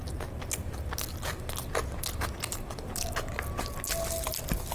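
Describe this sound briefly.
Close-miked eating: a person chewing mouthfuls of rice and kadhi with crunchy bites of raw salad, many sharp mouth clicks and crunches following one another.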